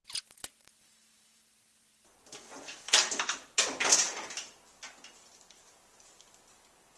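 Two sharp clicks of a USB-C phone charger being pushed into a wall outlet, then a loud rustle and clatter of power cords being pulled and handled, with a few small clicks after.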